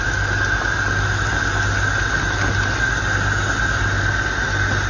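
Steady hiss with a low hum from a gas hob, around a pan of sauce simmering with small bubbles, with no distinct events.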